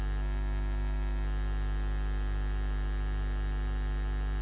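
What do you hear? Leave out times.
Steady electrical mains hum on the audio feed: a low, unchanging buzz with many overtones.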